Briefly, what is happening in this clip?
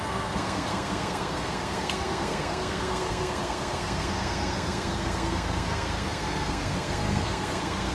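Steady low drone and rumble of a city bus's engine and running gear, heard from inside the cabin, with a few faint ticks and rattles.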